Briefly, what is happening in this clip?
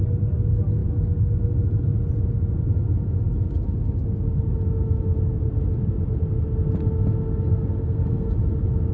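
Cabin noise of an Airbus A321-232 with IAE V2500 engines on final approach with flaps extended: a steady low rumble of engines and airflow, with a steady hum whose pitch dips slightly a couple of times.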